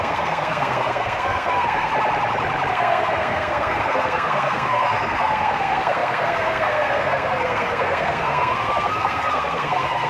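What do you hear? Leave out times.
Very loud DJ sound-system playback of siren effects over a pulsing bass beat.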